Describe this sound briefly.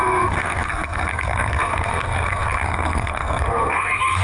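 Electric motor and propeller of a Kyosho Calmato 60 RC plane converted to electric, whining and surging up and down in pitch as the throttle is worked.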